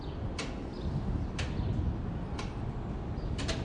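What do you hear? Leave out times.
Eight-cylinder English Electric diesel engine of a CP 1400-class locomotive running with a steady low hum as the locomotive approaches slowly.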